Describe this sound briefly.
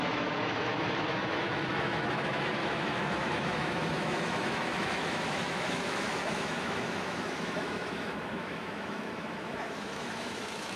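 Airbus A320-232's twin IAE V2500 turbofans at takeoff climb power, a steady jet roar that fades slowly and grows duller as the airliner climbs away.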